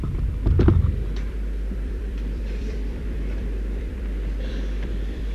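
A steady low hum, with a brief cluster of knocks and thumps about half a second in. No piano is playing.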